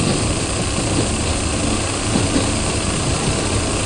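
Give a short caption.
Steady running noise inside a KiHa 40 diesel railcar under way: a low diesel engine drone mixed with the rolling noise of the train.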